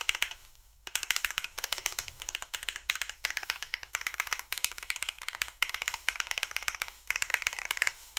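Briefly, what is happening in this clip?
Typing on an Epomaker GK96XS aluminum mechanical keyboard with lubed Holy Panda tactile switches, PE foam, a tape mod and neoprene case foam.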